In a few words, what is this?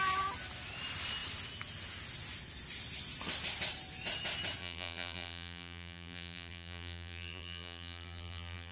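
cat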